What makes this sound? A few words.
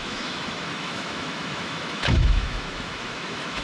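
knock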